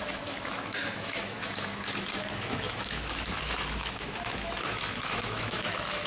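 Thin plastic courier mailer bag being handled and opened: a continuous crinkling and rustling of plastic with many small crackles and taps.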